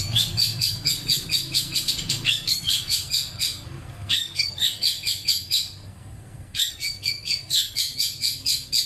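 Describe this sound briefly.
Caged songbird singing in long phrases of rapid, repeated high notes, broken by short pauses.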